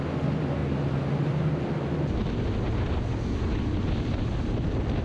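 Fishing boat running on the water: a steady engine drone with wind buffeting the microphone.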